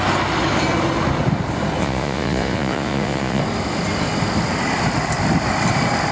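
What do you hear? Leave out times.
SA108-001 diesel railcar passing close by: its diesel engine runs under the wheel noise on the rails.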